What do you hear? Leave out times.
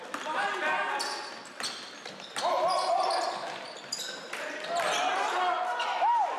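Live basketball play in an echoing gym: a ball dribbling and bouncing on the hardwood floor, with players and coaches shouting throughout.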